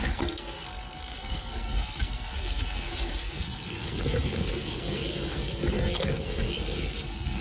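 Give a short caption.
Cervelo Aspero gravel bike on 47 mm tyres rolling fast down a dirt singletrack: a steady tyre rumble and wind buffeting on the handlebar-mounted microphone, with scattered sharp knocks and rattles as the bike hits roots and rocks.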